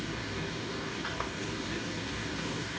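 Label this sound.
fan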